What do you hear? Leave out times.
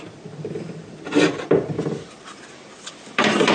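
Water bottles being shuffled and set down on a wooden cabinet shelf.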